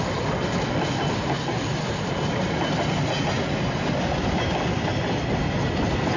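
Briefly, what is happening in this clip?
Freight train of empty flat wagons rolling past, a steady running noise of steel wheels on the rails.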